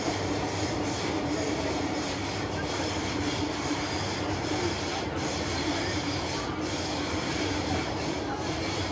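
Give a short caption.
Inside an MTR M-Train metro car running through a tunnel: steady rumble of wheels on rail and running gear, with a constant hum and faint high-pitched wheel squeal.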